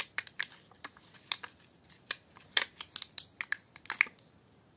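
Hands handling coins and the plastic pockets of a cash-stuffing budget binder: irregular sharp clicks and light crinkling that stop about four seconds in.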